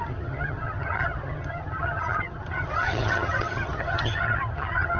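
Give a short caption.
A large flock of geese passing overhead, many overlapping honking calls.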